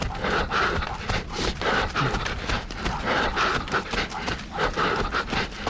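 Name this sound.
runner breathing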